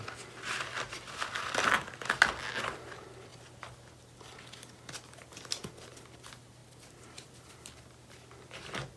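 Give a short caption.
Crinkling and tearing handling noises in a few bursts, with scattered light clicks.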